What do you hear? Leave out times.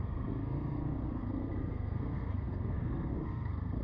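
Off-road motorcycle engine running under load, its revs rising and falling over and over.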